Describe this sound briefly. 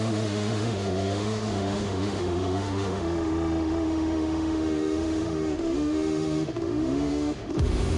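Suzuki LT500R Quadzilla's 500 cc two-stroke single-cylinder engine running under load in sand. Its pitch rises and falls as the throttle is worked.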